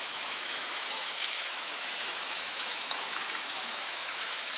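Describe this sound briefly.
Steady hiss of rain falling on wet concrete.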